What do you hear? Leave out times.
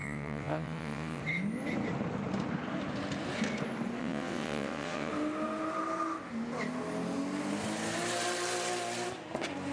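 Car engines on a drag strip revving and accelerating hard away from the line, the pitch climbing and dropping back at each gear change, several times over.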